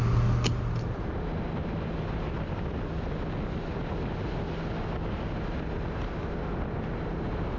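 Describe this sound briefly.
Honda Gold Wing F6B motorcycle's flat-six engine running under way with road and wind noise.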